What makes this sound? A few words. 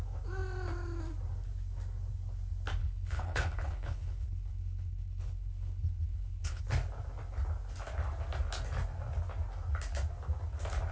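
cat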